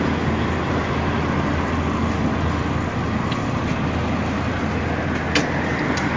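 Diesel engine of a parked Van Hool TD921 Altano double-decker coach idling with a steady low hum. A single sharp click comes about five and a half seconds in.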